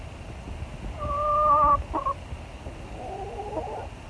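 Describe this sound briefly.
Backyard hens calling.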